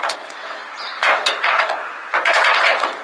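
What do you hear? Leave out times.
Sharp metallic taps and clanks in irregular groups.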